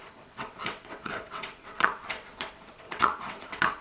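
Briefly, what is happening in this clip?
P-51 folding military can opener being walked around the rim of a tin can, its hinged tooth punching and cutting the lid stroke by stroke.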